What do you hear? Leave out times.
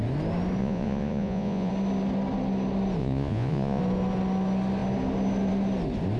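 Sea-Doo racing jet ski engine running hard near full throttle.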